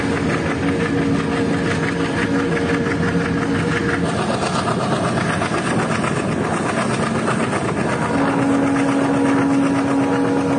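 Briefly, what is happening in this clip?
Passenger train running at speed behind an ALCO WDM-3D diesel locomotive: the loco's diesel engine working hard under the steady rumble of wheels on rail and rushing wind.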